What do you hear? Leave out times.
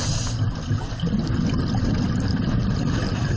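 Scuba breathing heard underwater.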